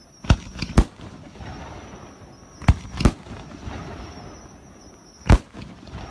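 Aerial firework shells bursting: five sharp bangs, two pairs about half a second apart and then a single one near the end, with a softer hiss between the bursts.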